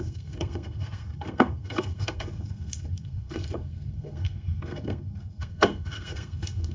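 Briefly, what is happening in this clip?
Small plastic clicks, knocks and rubbing as a bulb socket is twisted and worked into the back of a new plastic headlight housing, a tight fit. A steady low hum runs underneath.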